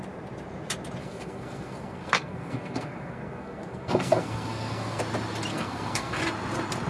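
Inside the cab of a vehicle moving in slow traffic: steady engine and road noise with scattered clicks and rattles, a few quick ticks at the start and a brief clatter about halfway through.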